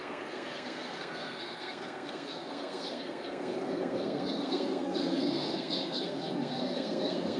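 Jet engines of an Embraer 170 airliner climbing out after takeoff, heard from the ground as a steady rumble that swells louder about halfway through. Small birds chirp over it.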